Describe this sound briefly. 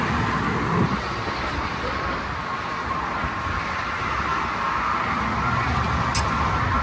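Steady road traffic noise, a constant rumble and hum with a few small knocks.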